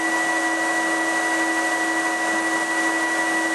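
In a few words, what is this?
fume extractor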